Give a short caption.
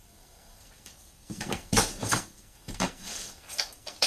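A cordless power drill/driver undoes bolts at a motorcycle's exhaust silencer mount. It runs in two short bursts.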